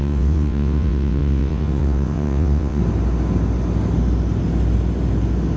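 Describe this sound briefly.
Lisunov Li-2's twin nine-cylinder radial piston engines droning steadily in flight, heard from inside the cabin as a loud, even low rumble.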